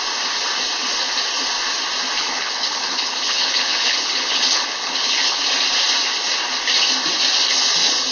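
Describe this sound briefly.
Kitchen faucet running into a sink as a plastic racking tube is rinsed of sanitizer.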